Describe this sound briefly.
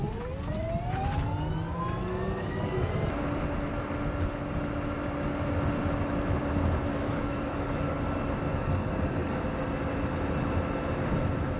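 Electric drive motor of a small four-wheeled Chinese light electric vehicle (E-DUR) whining as it accelerates up a steep hill.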